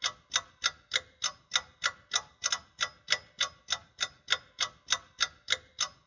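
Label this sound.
clock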